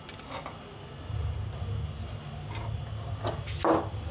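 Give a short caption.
Glass and ceramic mixing bowls being handled and set down on a stone countertop: a few light clicks.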